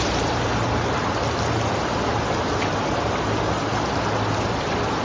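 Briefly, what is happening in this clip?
Shallow river water rushing steadily over a rocky bed.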